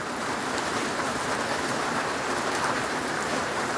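Steady typhoon rain falling on a corrugated metal roof overhead, an even hiss that holds at one level throughout.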